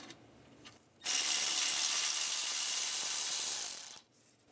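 Ratchet with a 10 mm socket backing out a bolt behind a condenser bracket, ratcheting steadily for about three seconds and starting and stopping abruptly.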